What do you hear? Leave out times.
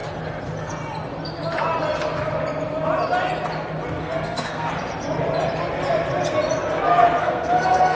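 Basketball being dribbled on a hardwood gym court, a string of irregular bounces, with sneakers squeaking and voices carrying in the large hall.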